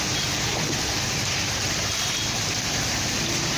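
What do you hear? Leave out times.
Steady rushing and splashing of pond water in a koi holding cage crowded with fish.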